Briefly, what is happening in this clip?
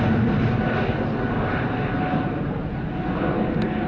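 Twin-engine jet airliner climbing out after take-off.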